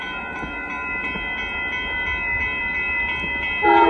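Railroad crossing bell ringing steadily. Near the end, the approaching Amtrak passenger train's locomotive horn sounds a loud chord of several notes.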